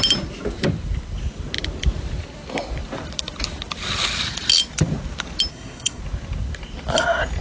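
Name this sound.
insect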